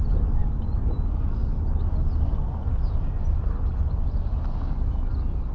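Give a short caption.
Birds calling on and off over a harbour, over a low, gusting rumble of wind on the microphone.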